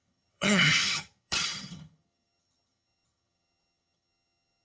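A man's loud sigh, breathy and falling in pitch, about half a second in, followed by a shorter second breath out.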